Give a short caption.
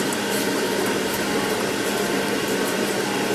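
Curry paste gently sizzling in a stainless steel wok over a steady hum. A spatula clicks against the wok now and then.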